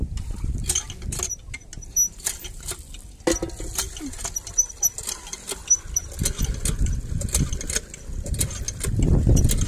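Hand pump being worked by its lever handle: repeated clicks and clanks with short high squeaks from the handle, and water splashing into a steel pot, the rushing growing louder in the last few seconds.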